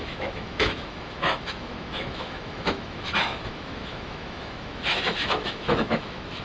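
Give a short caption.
Scattered clicks and snaps of a staple gun and hand work on a convertible top's canvas at the front bow.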